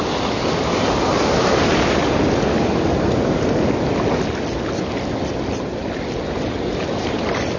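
Sea surf breaking and washing in the shallows, with wind buffeting the microphone. A few short faint crackles come through in the second half.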